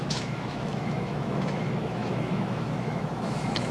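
A car engine running low and steady as a car pulls up.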